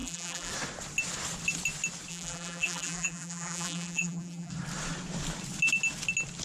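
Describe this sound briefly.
A duck being plucked by hand: soft, repeated rustling and tearing of feathers.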